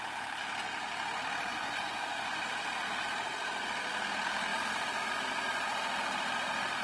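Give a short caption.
Farm tractor's diesel engine running steadily under load as it pulls a plough through dry field soil.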